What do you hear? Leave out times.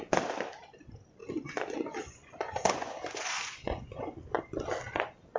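Many fireworks and firecrackers going off at once: an irregular, unbroken stream of pops and crackles with a few louder bangs that trail off in an echo.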